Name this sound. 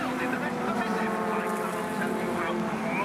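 race car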